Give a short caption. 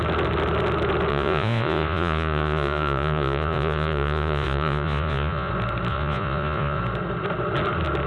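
Suzuki GSX750F motorcycle's inline-four engine running steadily on the move.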